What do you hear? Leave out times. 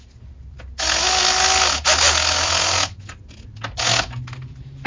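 Hand tools working the thermostat housing cover bolts on a Mercury 135 BlackMax V6 outboard's cylinder head, with many light scattered clicks.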